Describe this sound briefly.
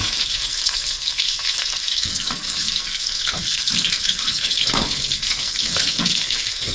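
Food frying in hot oil.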